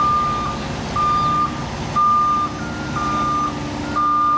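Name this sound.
backup alarm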